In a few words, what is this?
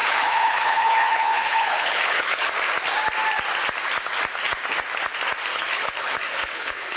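applause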